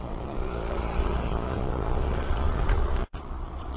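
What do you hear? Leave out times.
Street traffic noise.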